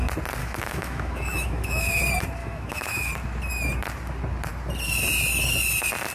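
Distant aerial fireworks: a run of sharp bangs and crackles from shells bursting, several in quick clusters. A high, steady whistling tone joins in over the last second and a half.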